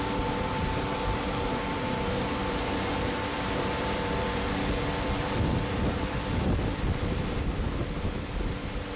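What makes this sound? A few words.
boat motor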